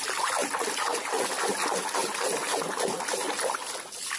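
Water splashing and sloshing in a plastic basin as a hand swishes and scrubs a muddy plastic elephant toy under the water. It is a busy, irregular splashing that eases off near the end.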